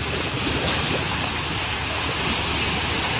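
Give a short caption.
Gentle sea waves lapping against shore rocks and a concrete edge: a steady soft wash of water, with a few faint clicks.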